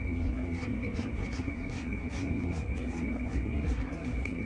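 Soft, faint scratchy strokes of a brush being drawn through a long-haired cat's fur, irregular and several a second, over a steady faint hum.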